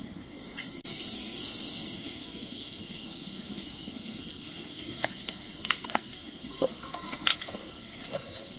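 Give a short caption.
A steady high insect drone, with scattered light clicks and rustles as fallen fruits are picked from the leaf litter and dropped into a plastic basket.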